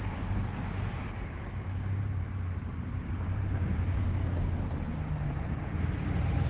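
An engine running steadily at idle: a constant low hum, with a slightly higher tone joining near the end.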